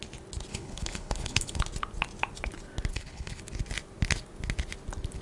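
Fingernails tapping and scratching on a vinyl Funko Pop figure held close to the microphone, an irregular run of light clicks and taps, several a second.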